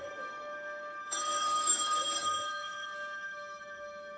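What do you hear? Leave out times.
Payphone ringing in a phone booth.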